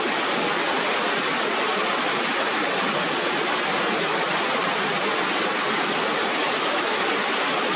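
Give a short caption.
Steady rush of water pouring over a small waterfall at a rubber weir on an irrigation channel.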